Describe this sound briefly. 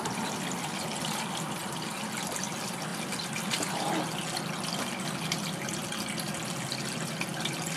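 Water trickling steadily from a milk-can fountain, spilling over the rim of the metal can and running down its sides into a stone-filled basin, with a few sharper splashes.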